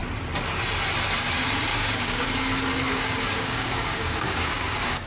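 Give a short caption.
Raw pork pieces sizzling as they fry in hot oil in a black iron wok, stirred with a metal spatula that scrapes and knocks against the pan.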